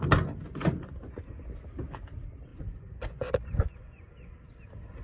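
Cab door of a 1998 International 4700 truck being unlatched and pulled open: sharp clicks and clunks of the handle and latch within the first second, then a cluster of knocks about three seconds in as the door swings open.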